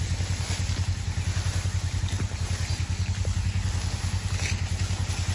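A small vehicle engine idling steadily, a low, even pulsing throb.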